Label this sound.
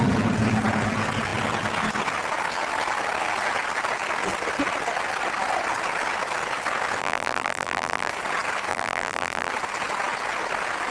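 audience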